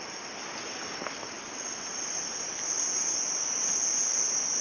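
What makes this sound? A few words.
insects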